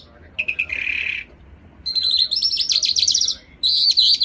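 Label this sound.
songbird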